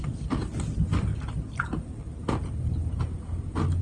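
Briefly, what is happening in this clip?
A person chewing a crunchy ridged potato chip, close to the microphone. Faint, irregular crunches.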